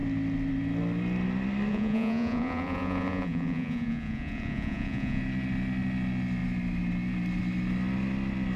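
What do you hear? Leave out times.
Sport motorcycle engine heard from an onboard camera at racing speed. The revs climb and fall repeatedly through the laps, with sudden drops in pitch at gear changes, over a constant rush of wind noise.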